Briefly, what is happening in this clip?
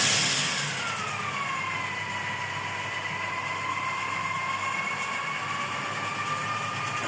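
Electric food processor motor switching on suddenly and running, beating whole eggs into a froth. Its whine climbs at switch-on.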